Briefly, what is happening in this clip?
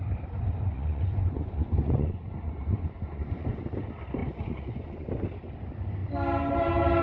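Diesel locomotive of an NCA freight train approaching, its engine rumble growing louder.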